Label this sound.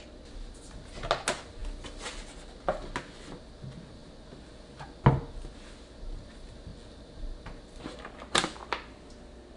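water tap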